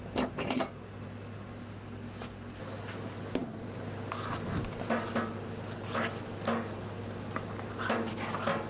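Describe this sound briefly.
Stainless steel mixer bowl knocking and scraping as gloved hands work a ball of dough loose from it.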